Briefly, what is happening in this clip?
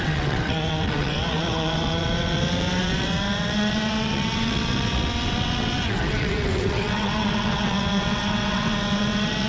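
Two-stroke racing kart engine heard onboard at full throttle. Its pitch climbs in long rising sweeps down each straight and drops sharply several times as the kart slows for corners.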